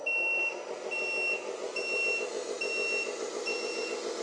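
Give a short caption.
LESU 8x8 RC dump truck driving with a steady drive sound.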